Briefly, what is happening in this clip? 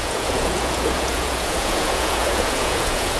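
Sea surf washing onto a beach in a steady hiss, with waves breaking and drawing back.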